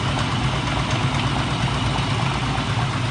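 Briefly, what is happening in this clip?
Homemade magnet engine driven by small 12 V DC electric motors, running steadily: spinning flywheels and reciprocating arms give a constant mechanical hum with a fast, even clatter.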